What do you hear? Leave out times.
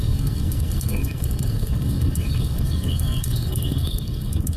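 Wood campfire crackling and popping over a low, steady rumble of flames.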